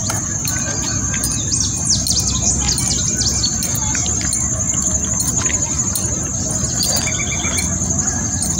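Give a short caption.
A steady, high-pitched insect trill runs without a break.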